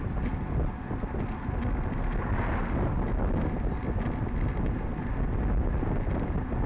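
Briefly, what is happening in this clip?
Loud, steady wind noise buffeting the microphone of a camera on a moving road bicycle.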